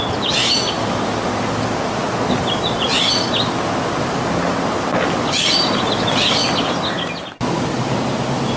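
Small birds chirping in three short bursts of quick, high twittering over steady faint background noise, with a single click about four and a half seconds in.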